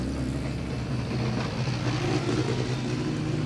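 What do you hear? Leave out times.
Turbocharged 2.0 TFSI four-cylinder of a 600 hp VW Golf Mk2 hillclimb car accelerating hard, its revs climbing in several pulls through the gears.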